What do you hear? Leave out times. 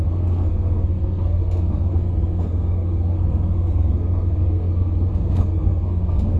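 Scania N250UD double-decker bus under way, heard from on board.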